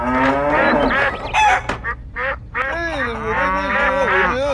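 Farm animal calls: a goose honking and a cow mooing, repeated pitched calls, with a lower, drawn-out call in the second half.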